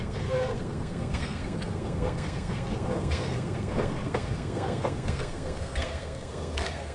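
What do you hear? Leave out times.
Small steam locomotive running at low speed, heard up close.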